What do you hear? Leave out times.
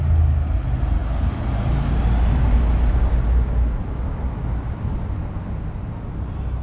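City street traffic: a steady rumble of cars.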